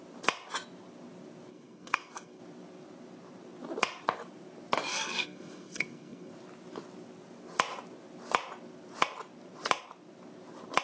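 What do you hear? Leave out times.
A chef's knife slicing button mushrooms thinly on a plastic cutting board.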